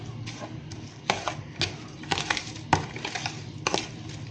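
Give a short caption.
A spoon stirring a dry mix of fine bulgur, spices and currants in a bowl, scraping and clicking against the bowl's side at irregular intervals.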